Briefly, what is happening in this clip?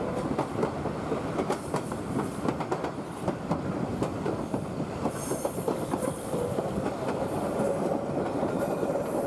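Queensland Rail 2000 class diesel rail motor running along the track with a steady rumble and rail clatter. Its wheels squeal on the tight curves.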